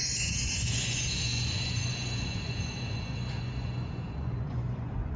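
Bright cascade of high chime notes ringing out together and fading away over about three seconds, leaving a faint steady low hum.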